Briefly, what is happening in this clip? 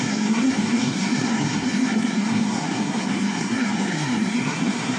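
Diesel locomotive hauling a freight train past at close range: a steady engine drone with the rumble of the wagons rolling over the rails.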